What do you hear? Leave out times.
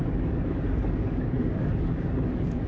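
Car driving noise heard from inside the cabin.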